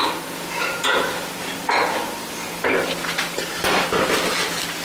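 Five light, sharp knocks or clinks about a second apart, the one near the end the heaviest, over a faint steady hum.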